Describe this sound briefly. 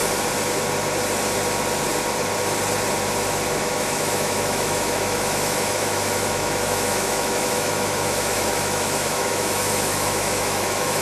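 Bag-filling and stitching packing machine running with a steady mechanical hum made of several fixed tones over a noisy whir.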